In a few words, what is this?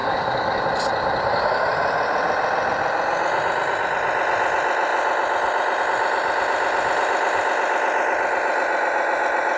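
RC truck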